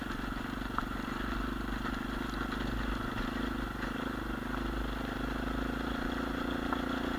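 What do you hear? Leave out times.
Sprint Apollo RX 250 dirt bike's single-cylinder engine running steadily under way off-road.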